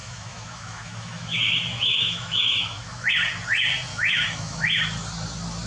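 A bird calling: three short, buzzy notes followed by four quicker notes that each slide upward in pitch, all within about three and a half seconds.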